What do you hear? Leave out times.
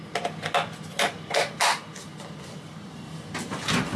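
Kitchenware being handled.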